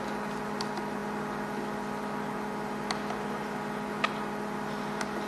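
Steady electrical mains hum, with a few faint clicks scattered through it.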